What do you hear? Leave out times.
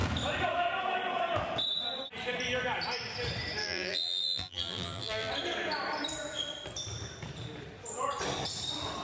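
Basketball game sounds in a gymnasium: a ball bouncing repeatedly on the hardwood floor, mixed with players' voices calling out across the court.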